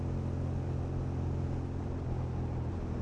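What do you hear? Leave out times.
2006 Ducati Monster 620's air-cooled L-twin engine running steadily at cruising speed, with wind rush over the microphone.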